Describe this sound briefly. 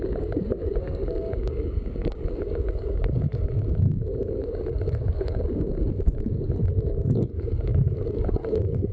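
Underwater sound picked up by a camera held below the surface: a steady muffled rumble of moving water, with bubbling from swimmers' strokes and snorkels.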